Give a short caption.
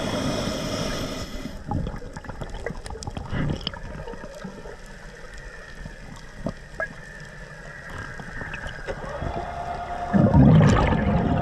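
Scuba diver breathing through an Atomic regulator.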